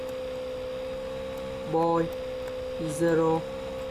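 Steady electrical hum, a constant single-pitched drone. Two brief voiced hesitation sounds break in, about two and three seconds in.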